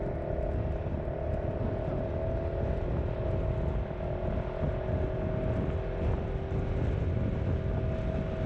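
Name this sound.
vehicle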